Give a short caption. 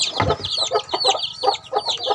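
Many baby chicks peeping at once: a dense, continuous chorus of short, high, falling cheeps.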